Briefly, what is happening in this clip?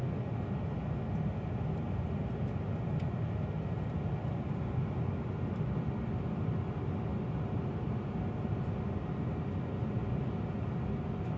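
Steady cabin noise inside a Boeing 777-200 in flight: a constant low roar of engines and airflow, with faint steady tones above it.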